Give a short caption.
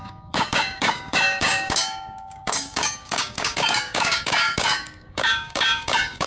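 Rapid rifle fire from two shooters at steel targets.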